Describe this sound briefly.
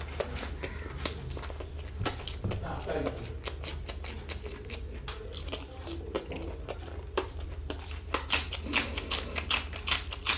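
Close-miked eating sounds: wet clicks and smacks of a man chewing mutton curry and rice and working the saucy food with his fingers. A steady low hum runs underneath, and there are louder bursts of chewing and smacking now and then.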